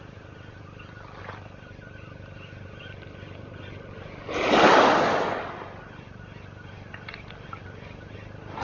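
Two small waves washing up a pebble beach, each a rising-and-falling hiss of about a second, the first near the middle and louder, the second about four seconds later.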